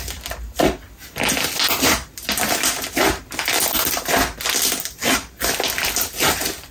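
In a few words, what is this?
slime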